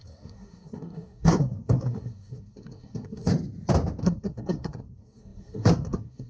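Irregular knocks and thumps, about five of them, the loudest about a second in and about five and a half seconds in.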